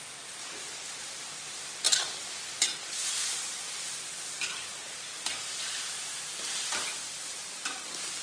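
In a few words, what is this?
wok stirring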